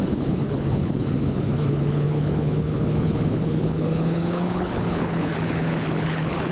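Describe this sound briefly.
Sport motorcycle engine running at road speed through bends.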